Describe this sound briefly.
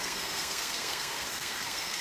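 Steady outdoor background noise.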